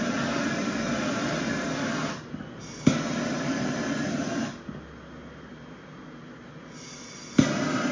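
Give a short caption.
Handheld gas torch fired in six short bursts. Each burst mostly starts with an igniter click.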